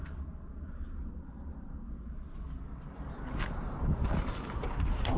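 The side-hinged rear door of a Lada Niva Travel being swung shut: a few light knocks, then one loud slam near the end.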